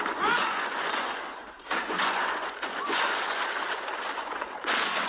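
Fight-scene crashes: loud smashing and breaking, with fresh hits starting suddenly at the start, about two seconds in and about five seconds in. A few short rising cries come between the hits.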